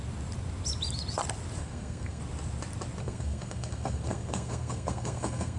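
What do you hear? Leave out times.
A Persian cat grooming, licking its paw: a run of small, irregular clicks and ticks from its tongue.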